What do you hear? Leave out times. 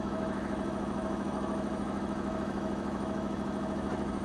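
Steady machinery hum with a constant thin high whine above it, unchanging throughout.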